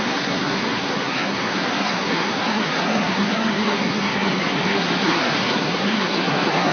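Steady background noise: an even rushing hiss with a faint low hum underneath, unchanging throughout.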